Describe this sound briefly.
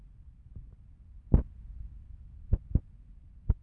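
A low steady rumble with a handful of sharp clicks or knocks scattered through it.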